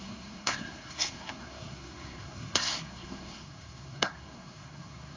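Metal ladle stirring beef in a large metal wok: about five sharp clinks and scrapes of metal on metal over a steady sizzle of frying.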